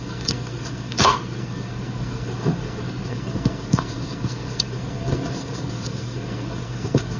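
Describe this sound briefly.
A sheet of paper being slid onto a desk and set in place by hand.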